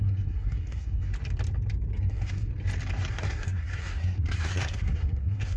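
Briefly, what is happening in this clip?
Low, steady hum of a car idling, heard inside the cabin, with close paper-wrapper rustling and chewing as a sandwich is eaten.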